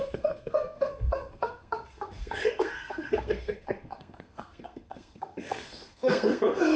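Men laughing hard: a fast run of short "ha" pulses that tails off, then louder breathy outbursts of laughter near the end.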